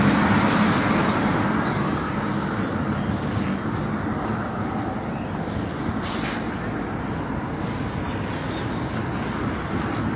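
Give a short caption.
Small birds chirping in short, high, repeated calls.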